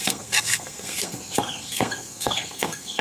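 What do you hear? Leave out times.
A heavy knife chopping vegetables on a wooden log chopping block.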